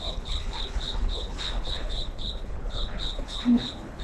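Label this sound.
cricket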